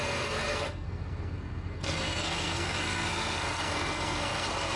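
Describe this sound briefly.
A hand-held power tool run in three long bursts on the engine's mounting bolts of a stripped Chevy Tahoe/GMC Yukon.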